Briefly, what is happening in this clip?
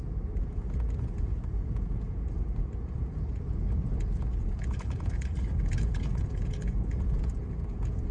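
A car driving: a steady low road and engine rumble.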